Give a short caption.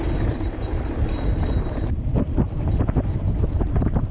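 A steel gravel bike on wide 650b Maxxis tyres descending a rough, rocky dirt road: tyres crunching over loose stones while the bike rattles with a constant stream of small knocks and clatters, under a loud low rumble.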